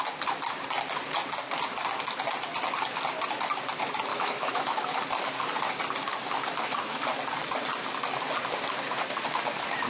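Clip-clop of several shod horses walking on a wet paved street, many hoofbeats overlapping. The hoofbeats grow sparser and quieter in the second half.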